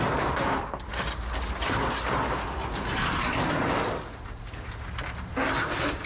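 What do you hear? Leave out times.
Continuous rustling and crackling of dry brush and ground debris being disturbed.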